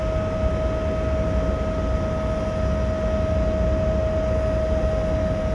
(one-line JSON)
{"title": "Spielfeld, Strass, Steiermark - station ambience, waiting", "date": "2012-07-30 17:00:00", "description": "ideling continued... strolling around, contemplating on the remains of former activity: restaurants, a bistro, other buildings of unclear purpose, all abandoned, melancholic perception. distant churchbells later.\n(SD702 Audio Technica BP4025)", "latitude": "46.71", "longitude": "15.63", "altitude": "260", "timezone": "Europe/Vienna"}